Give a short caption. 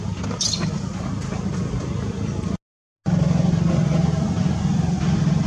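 Steady low hum of outdoor background noise, like a distant engine.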